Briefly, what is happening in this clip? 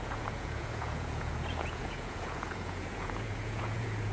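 Outdoor ambience.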